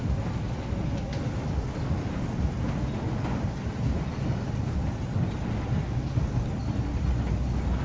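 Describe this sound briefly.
Steady rushing noise with a heavy low rumble: wind buffeting the microphone on a moving carousel.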